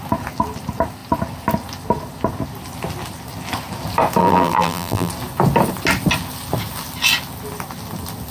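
Wooden spatula stirring chopped onions and dry spices in oil in a nonstick frying pan: sharp taps and scrapes of the spatula on the pan over a faint sizzle, busiest about halfway through.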